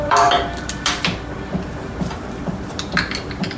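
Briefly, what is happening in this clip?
Small metal clicks and clinks of a lever drag fishing reel being taken apart by hand, its metal parts knocking together.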